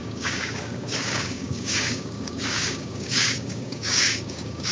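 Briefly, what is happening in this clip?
Straw broom sweeping muddy water across a wet concrete slab.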